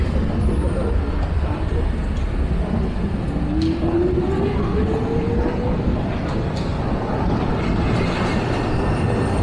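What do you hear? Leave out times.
Busy city street ambience: chatter of passers-by and footsteps on a pedestrian pavement, with traffic and a tram running alongside.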